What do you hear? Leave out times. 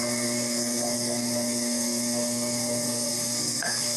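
Electric pottery wheel running with a steady motor whine while wet hands press and rub on clay being centered.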